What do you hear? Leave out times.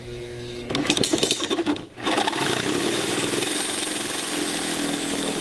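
Sawzall reciprocating saw with a metal-cutting blade cutting through an iron baluster bar.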